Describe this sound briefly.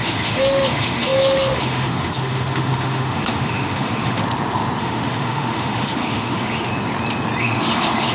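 Steady rain with water dripping and pattering, and birds calling over it.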